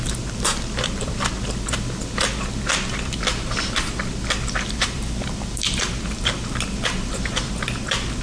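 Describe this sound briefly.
Close-up chewing and crunching of a mouthful of Thai papaya salad (som tam) with raw shrimp and crisp raw vegetables, many short irregular crunches and bites throughout.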